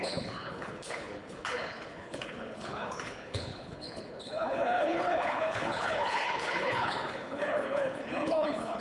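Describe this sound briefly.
A handball bouncing and slapping on the wooden court floor again and again, under near-constant shouting from players and spectators in a large hall.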